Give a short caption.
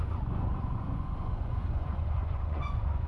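Steady low rumble of the vehicle the camera rides in as it drives along a paved street, engine and road noise together.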